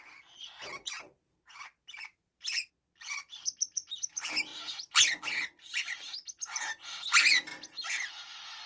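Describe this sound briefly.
Young pet parrots, a cockatiel and a red-rumped parrot, calling in a cage: a run of short chirps and squawks.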